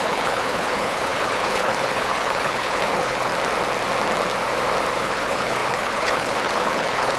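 Scania R450 truck cruising, heard from inside the cab: a steady hiss of tyre and road noise over the low, even hum of its 13-litre six-cylinder diesel.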